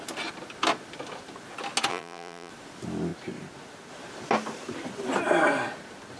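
Scattered clicks and knocks of equipment being handled and set up on a workbench, the sharpest click about four seconds in.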